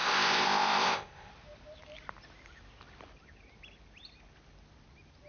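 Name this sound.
wildcat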